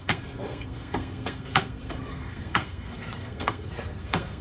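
A long knife slicing through a large fish on a wooden chopping block: a scraping cut with about five sharp clicks of the blade, roughly one a second.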